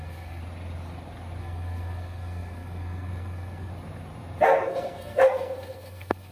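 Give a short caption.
A steady low engine rumble that slowly swells and fades.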